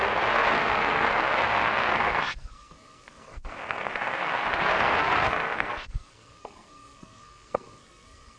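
Crowd of spectators applauding in two bursts of about two and a half seconds each. The first burst cuts off abruptly about two and a half seconds in, and the second fades out past the middle. Between and after them are a faint steady whine and a few sharp clicks from the old film soundtrack.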